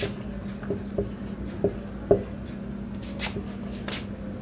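Marker pen writing on a whiteboard: a string of short taps and strokes in the first two and a half seconds, then a couple of brief, higher scratchy strokes, over a steady low hum.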